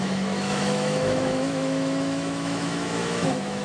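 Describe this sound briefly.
KTM X-Bow GTX race car's Audi 2.5-litre turbocharged five-cylinder engine, heard onboard, pulling hard.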